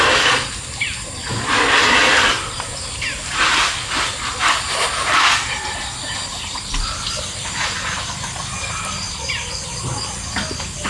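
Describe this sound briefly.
Outdoor ambience with a steady high insect drone.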